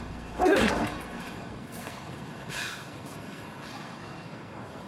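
A person's short, strained grunt of effort in a struggle, falling in pitch, about half a second in; then a faint breath near three seconds.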